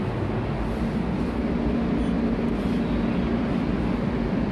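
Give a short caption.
Nippon Elevator Manufacturing passenger elevator car travelling: a steady hum and rumble of the moving car.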